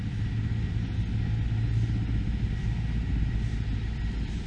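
A steady, low mechanical rumble with an even hum, like an engine or power unit running.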